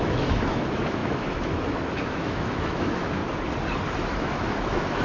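Steady wind buffeting the microphone over the wash of sea waves against shore rocks.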